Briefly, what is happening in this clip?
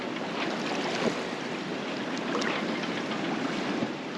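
Water washing and splashing along the hull of a sailboat under way, a steady rush with small splashes here and there, and wind on the microphone.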